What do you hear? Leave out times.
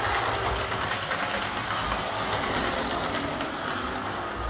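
Hornby Class 56 OO gauge model diesel locomotive running along the layout track, a steady motor hum with light clicking from the wheels on the rails. It is running again after repair to a dead motor.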